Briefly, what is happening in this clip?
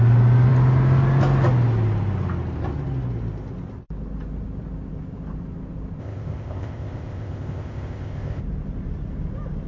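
JCB backhoe loader's diesel engine working hard under load as it drags chained logs through mud.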